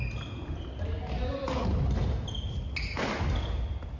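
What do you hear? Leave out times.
Badminton rally in a large gym: rackets striking the shuttlecock, sneakers squeaking and feet thudding on the wooden floor, with the sound echoing in the hall. Players call out to each other at times.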